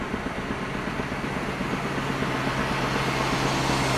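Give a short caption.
Kaman K-MAX K-1200 helicopter in flight, its turboshaft-driven intermeshing twin rotors beating in a fast, steady rhythm.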